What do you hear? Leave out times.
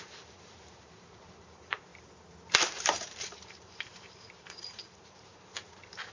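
Hammerstone striking the edge of a large piece of Fort Hood flint to knock spalls off.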